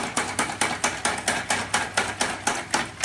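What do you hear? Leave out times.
Homemade magnet engine mechanism on a three-wheel bicycle running.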